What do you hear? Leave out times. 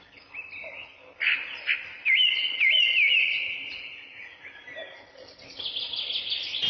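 Small birds chirping and twittering in short repeated phrases.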